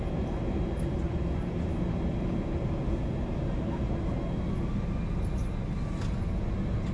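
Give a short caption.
Airbus A321 cabin noise heard from inside the cabin: a steady rumble from the running jet engines, with a few faint clicks and rattles.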